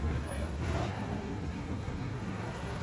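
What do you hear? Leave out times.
Street traffic on a town road: motorbikes and cars going by in a steady low rumble.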